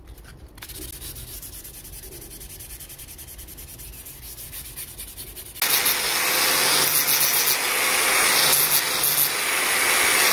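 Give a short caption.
A Damascus steel knife blade being scrubbed by hand, with two spells of short, scratchy rubbing strokes.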